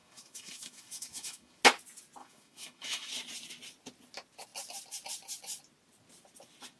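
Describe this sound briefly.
Gloved hands handling and moistening a paper towel, with a bottle nearby.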